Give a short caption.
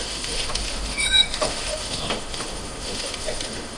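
Water and steam spitting and splashing from a Lombard steam log hauler's fittings.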